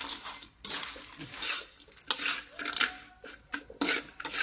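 Metal spatula scraping and clinking against a steel wok as it stirs crisp fried banana slices, in a series of irregular strokes.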